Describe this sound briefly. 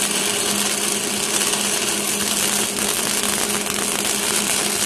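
Flux-core MIG welding with a Hobart Handler 120 welder.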